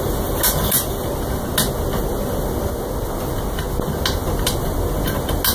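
Scattered light clicks and taps, about seven over six seconds, the sharpest about a second in, from hands handling a 3D printer's heat bed and its wires, over low steady background noise.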